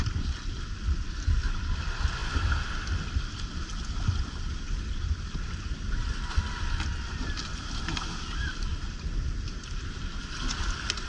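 Wind rumbling on the microphone over a steady wash of sea water, with a few faint knocks as fish are handled in the boat.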